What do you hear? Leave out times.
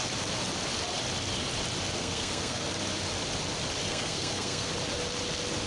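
Steady hiss of rain falling during a sudden storm.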